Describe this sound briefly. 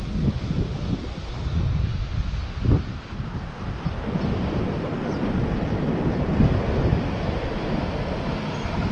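Ocean surf with wind buffeting the microphone.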